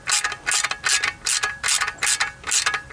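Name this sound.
ratchet wrench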